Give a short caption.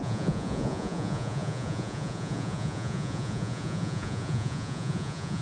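Heavy storm rain with a steady low rumble.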